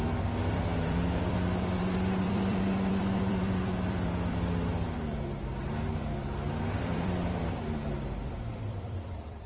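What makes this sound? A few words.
bus engine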